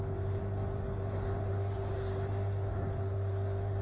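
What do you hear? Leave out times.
Small boat's outboard motor running steadily under way.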